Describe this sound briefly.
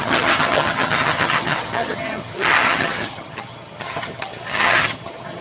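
Gravel clattering and rattling in a plastic bucket.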